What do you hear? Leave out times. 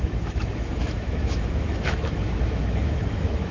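Scania truck cab door being unlatched and swung open: a few sharp clicks and a clunk from the latch and hinges.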